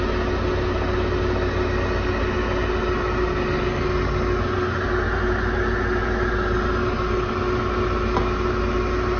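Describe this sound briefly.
Monarch Model K engine lathe running.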